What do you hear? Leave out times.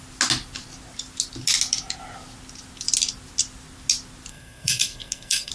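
A series of sharp clicks and taps from small craft tools being handled on a tabletop.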